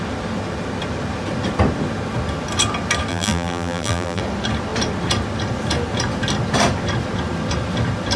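Light, irregular clicks and taps of metal parts as the clamp of a Medtronic Vertek stereotactic biopsy arm is set back in position and tightened by hand.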